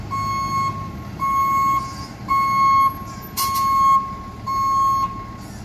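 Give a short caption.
Freightliner M2 rear-loader garbage truck's engine running as it pulls away and moves up the street, with short hisses of the air brakes.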